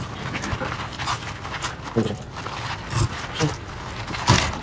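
Trojan hand riveter being squeezed through a pop rivet, with faint handling noises and one sharp snap about four and a half seconds in as the rivet's mandrel breaks off.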